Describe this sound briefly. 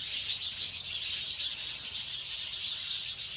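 Many small birds chattering together in the trees: a dense, high-pitched twittering of overlapping calls without a break. A few lower, separate calls stand out now and then.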